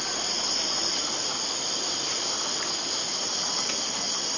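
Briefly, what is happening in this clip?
Steady, unbroken chorus of night-calling insects, high-pitched.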